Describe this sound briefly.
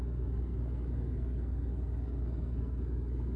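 A Tokyu city bus's engine running with a steady low rumble that holds the same pitch and loudness throughout.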